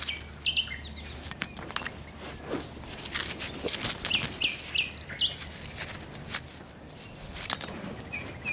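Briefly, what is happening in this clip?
A nightingale singing short chirping phrases.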